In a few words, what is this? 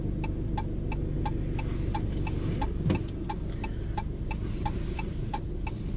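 turn signal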